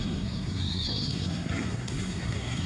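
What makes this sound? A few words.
birds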